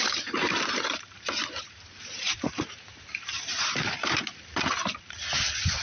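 Leafy berry bushes rustling in several bursts as they are pushed through and brush against the camera, with a few sharp clicks among them.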